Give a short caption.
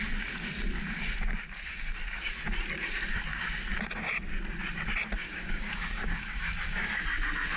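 Footsteps swishing and rustling through tall grass, with wind buffeting the microphone in an uneven low rumble.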